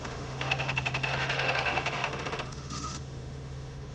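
Rapid chattering clicks and beeps of a computer terminal as lines of text scroll across its screen, over a steady electrical hum; the chatter stops about three seconds in.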